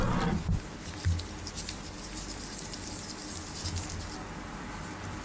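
Robur watch-crystal press being released, letting the compressed acrylic watch crystal expand and seat in the case: three sharp knocks in the first second and a half, the first the loudest, then faint handling.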